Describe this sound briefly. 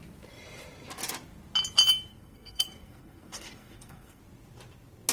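Scattered metallic clicks and clinks of steel bolts and a cast engine cover being handled on a metal workbench.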